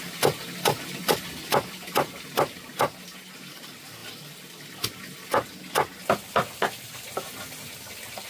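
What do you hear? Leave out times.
Large chopping knife striking through bunches of leafy greens onto a stone slab.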